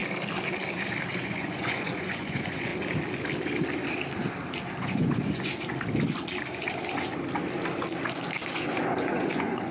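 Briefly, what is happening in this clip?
Bullmastiff puppy lapping water from a stainless steel bowl.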